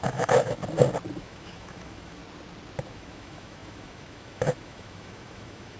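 A flurry of scraping and knocking noises for about a second and a half, then a steady hiss broken by a small click and, a little later, one sharper knock.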